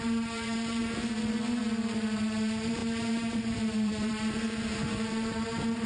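DJI Flame Wheel F450 quadcopter's brushless motors and propellers in flight, a loud steady buzzing hum whose pitch wavers slightly as the throttle changes.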